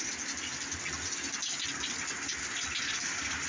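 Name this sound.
rain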